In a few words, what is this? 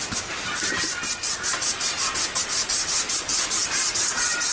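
rubbing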